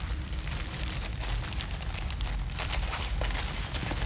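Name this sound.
paper rustling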